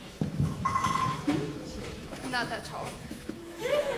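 Hushed audience in a hall between performances: near-quiet room with a few faint, brief voice-like sounds.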